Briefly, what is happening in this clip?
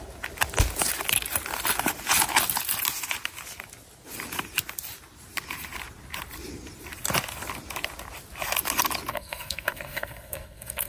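Scattered sharp clicks, snaps and crinkling rustles of hands handling gear among leafy twigs.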